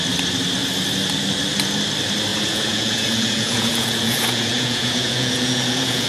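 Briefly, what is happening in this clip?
Outdoor ambience of insects droning in a steady, high, unbroken tone, over a low steady hum.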